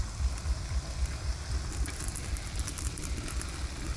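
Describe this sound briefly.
Jalebi batter sizzling as it is piped in thin spirals into hot frying oil in a pan: a steady crackling fry.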